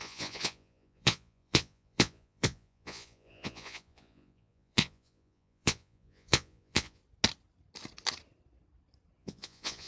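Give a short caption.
A paper disc being torn and rubbed.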